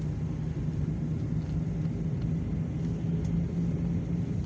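Steady low rumble of a moving public-transport vehicle heard from inside the cabin, with a steady low hum that drops away near the end.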